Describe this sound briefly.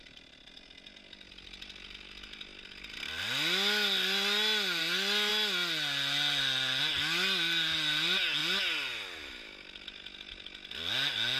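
Small chainsaw cutting into a silver birch trunk in two long full-throttle cuts, the engine note dipping and recovering as the chain bites into the wood. Between and after the cuts it is much quieter.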